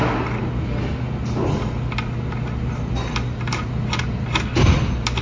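Light, scattered metallic clicks and taps of small steel parts, a washer and the locking bolt, being handled and test-fitted on a Bridgeport J-head's belt housing lock, with one slightly heavier knock near the end.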